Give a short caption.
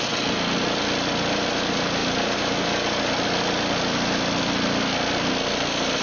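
13 hp Honda-clone single-cylinder gasoline engine on a skid-steer-mounted snowblower running steadily, just started.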